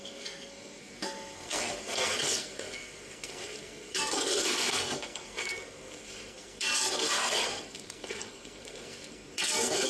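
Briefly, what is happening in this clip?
Metal spoon stirring and scraping chicken masala frying in a large aluminium pot, in four loud bursts of scraping after a quieter start.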